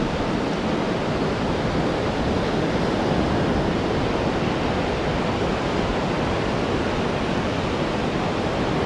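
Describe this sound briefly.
Ocean surf breaking and washing up the beach, a steady rush that swells and eases gently in loudness.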